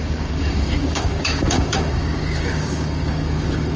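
A few sharp metallic clicks about one and a half seconds in, from a wrench being fitted and turned on a truck's brake slack adjuster, over a steady low hum.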